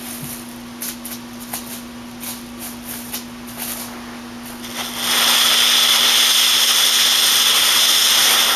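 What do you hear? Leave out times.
Foil streamers crinkling and rustling in light scattered bursts as a kitten plays in them.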